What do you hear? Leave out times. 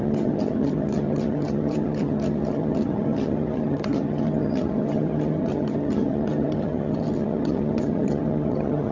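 Hand hammer striking red-hot damascus steel on an anvil.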